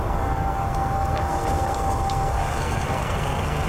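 Steady low background rumble of distant traffic outdoors, with a faint thin steady tone through most of it and a few faint ticks.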